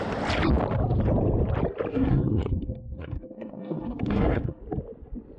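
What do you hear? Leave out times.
Whitewater rushing and splashing around a kayak surfing a river wave, picked up close on a boat-mounted action camera with some wind on the microphone.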